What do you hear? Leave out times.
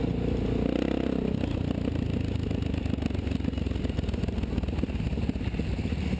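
Suzuki DR-Z400SM's single-cylinder four-stroke engine running at low revs while the bike is ridden slowly over rough grass, the revs rising and falling a few times, with scattered knocks and clatter.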